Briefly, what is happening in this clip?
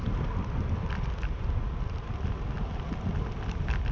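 Wind rushing over the microphone of a handlebar-mounted camera on a moving bicycle: a steady low rumble, with scattered light ticks and rattles from the bike.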